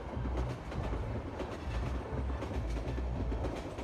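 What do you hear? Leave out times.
Intercity passenger train passing close by on the next track.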